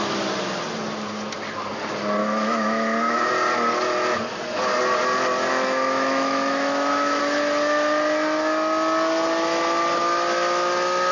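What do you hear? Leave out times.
2005 BMW E46 M3's S54 straight-six, fitted with aftermarket headers and a Magnaflow exhaust, pulling hard on a race track.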